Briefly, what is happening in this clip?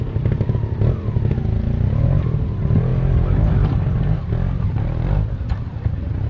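Trials motorcycle engine revving in bursts as the bike is ridden up over boulders in a stream bed.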